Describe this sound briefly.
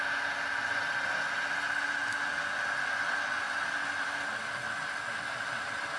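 Radio-controlled Liebherr R 960 SME model excavator working.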